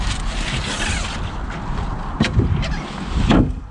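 A boat's deck storage hatch lid shut with a sharp knock about three and a half seconds in, after a smaller knock a second earlier, over a steady low rumble.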